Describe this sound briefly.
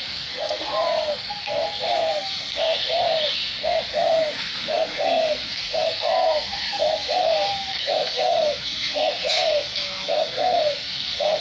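Zebra dove (merbok) singing.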